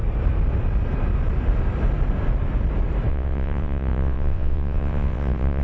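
Wind rumbling steadily over the microphone of a 2008 Honda Nighthawk 250 motorcycle riding at road speed, with the bike's engine running underneath.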